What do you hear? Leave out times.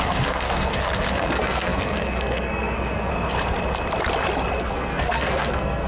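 Steady rush of river current around a wading angler, broken by repeated splashes as a hooked smallmouth bass thrashes at the surface and is grabbed by hand.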